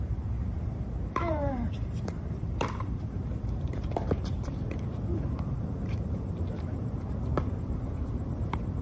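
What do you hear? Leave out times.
Pickleball paddles striking a hard plastic pickleball.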